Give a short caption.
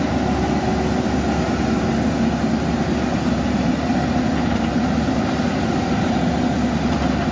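JCB 3DX backhoe loader's diesel engine running under load as the machine drives through shallow river water.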